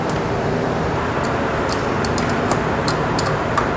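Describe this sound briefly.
Small steel bolts and a wrench clicking lightly and irregularly against the valve cover and aluminium cylinder head as the bolts are threaded back in by hand. The clicks are scattered, a dozen or so, over a steady low hum in the background.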